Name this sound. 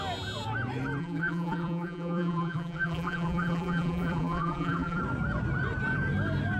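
police siren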